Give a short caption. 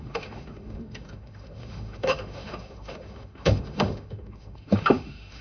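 Irregular clicks and knocks from hands and tools working inside a Vaillant combi boiler around its pump and expansion vessel, with a faint low rush of water as the boiler is drained down.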